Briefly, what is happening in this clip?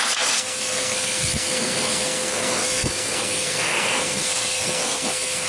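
Bruhl motorcycle dryer blower running, blasting air through its hose over a wet motorcycle: a steady rushing hiss with a constant motor whine.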